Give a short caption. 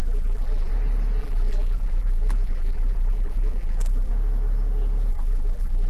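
Inside a moving single-deck bus: steady engine and drivetrain drone with a deep rumble, a constant hum and road noise.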